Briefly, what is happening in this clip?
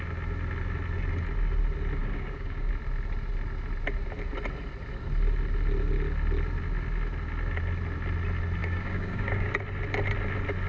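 ATV engine running steadily under load as the quad is ridden up a rough dirt trail, with short knocks and rattles now and then.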